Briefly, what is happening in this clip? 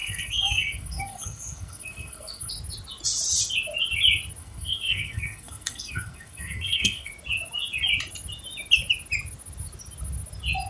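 Birds chirping: many short, high chirps scattered throughout.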